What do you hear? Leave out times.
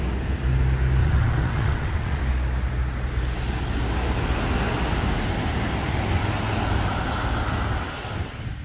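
Road traffic passing.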